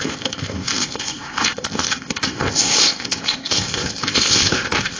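Cardboard packaging being torn and peeled open by hand: irregular tearing and crinkling with scattered small clicks, busier about halfway through and again near the end. The package is stiff and hard to open.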